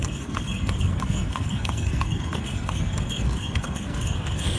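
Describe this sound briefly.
A cart horse's hooves clip-clopping at a steady pace on an asphalt city road as it pulls the cart, amid street traffic.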